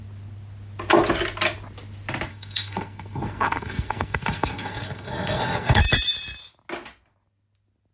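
Gold wire scraping and clicking against a steel drawplate as it is worked by hand, a string of light metallic clinks, then a loud ringing metal clink about six seconds in.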